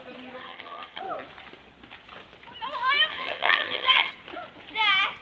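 Children and teenagers shouting and shrieking at play, with several loud high-pitched cries in the second half.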